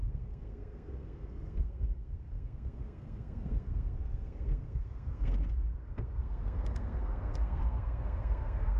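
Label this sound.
traffic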